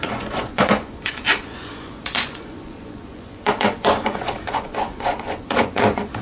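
Irregular sharp clicks and light taps of a small screwdriver working on screws and connectors of an opened 2013 iMac's logic board, with the odd scrape.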